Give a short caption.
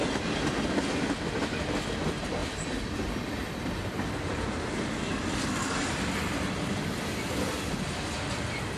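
Boxcars of a Union Pacific freight train rolling past close by: a steady rumble and clatter of steel wheels on the rails.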